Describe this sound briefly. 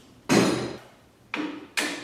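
Heavy metal clunks and knocks, about seven in all, as a go-kart engine is set upside down into a steel frame and its mounting bolt is worked through the brackets.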